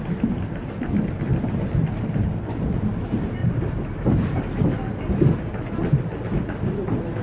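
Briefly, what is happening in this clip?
Indistinct chatter of people walking past close by, over a steady low background noise.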